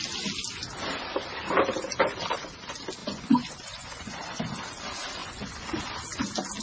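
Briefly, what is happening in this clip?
Water splashing and trickling onto potted seedlings, with scattered small knocks and clicks.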